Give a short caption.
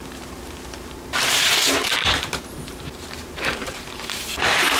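Hands handling model-train packaging: clear plastic clamshell trays and plastic wrap crinkling, rustling and clicking in irregular bursts with short pauses between them.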